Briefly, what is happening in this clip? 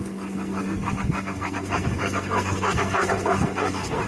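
A dog panting quickly and rhythmically.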